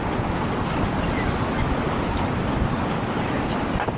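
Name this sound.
fowl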